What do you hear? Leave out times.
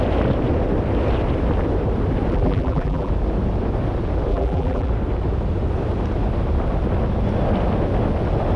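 A car driving on a wet road: a steady low road and engine noise, with wind noise over it.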